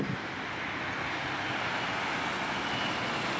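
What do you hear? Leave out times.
Steady road traffic, with motorcycles and cars passing and engine and tyre noise.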